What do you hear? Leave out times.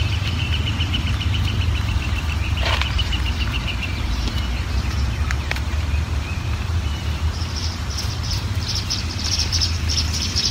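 Wild birds chirping and singing.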